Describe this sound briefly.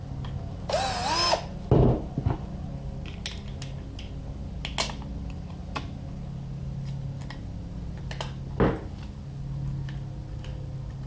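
Cordless drill driving the cord-clamp screws into a plug.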